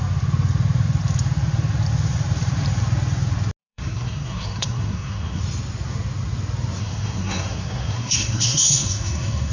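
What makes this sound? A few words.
monkey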